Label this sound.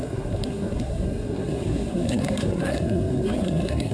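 swim fins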